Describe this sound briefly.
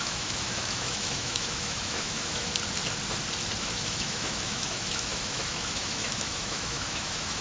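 Steady patter of wet snow falling.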